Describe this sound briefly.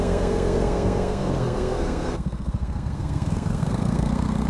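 Suzuki Satria F150 Fi's single-cylinder engine running under way, heard from the bike itself. It runs at a steady pitch.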